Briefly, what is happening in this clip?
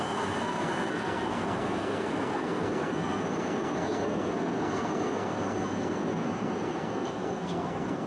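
Electric city tram running along street rails and passing close by.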